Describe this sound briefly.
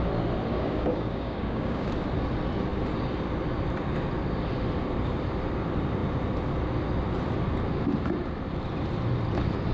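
A steady low rumble of background noise.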